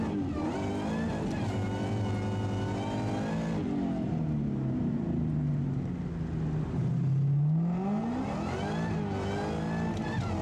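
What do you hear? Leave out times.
2004 Ford Mustang SVT Cobra's supercharged 4.6-litre V8 with a catless exhaust, heard from inside the cabin under way.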